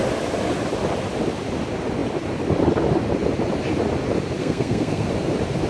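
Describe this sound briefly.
Heavy surf breaking and washing up a sandy beach, a continuous rush that rises and falls with each set of waves, with wind buffeting the microphone.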